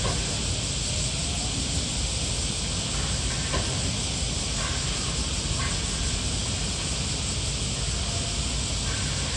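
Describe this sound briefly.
Steady construction-site background noise: an even hiss over a low rumble, with a few faint short clinks.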